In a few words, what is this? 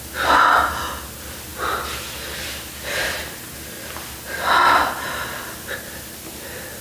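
breathing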